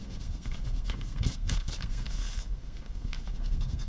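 Paper and card stock handled on a tabletop: light rustling and rubbing of paper with a few soft taps and clicks, the loudest rustle about one and a half to two and a half seconds in.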